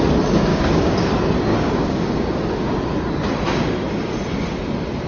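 New York City subway train pulling out of an underground station and moving away down the tunnel, the rumble of its wheels on the track slowly fading.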